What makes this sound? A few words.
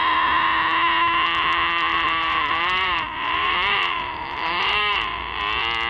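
donkey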